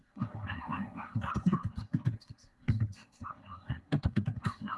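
Typing on a computer keyboard: short runs of quick key clicks with brief pauses between them.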